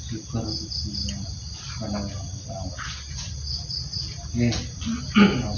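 A steady high insect trill, with a brief pulsing chirp about every three seconds. Faint, short bits of murmured speech come through now and then.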